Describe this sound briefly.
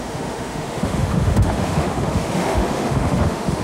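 Loud, steady rush and splash of water close to the microphone, swelling a few times, with wind noise on the microphone.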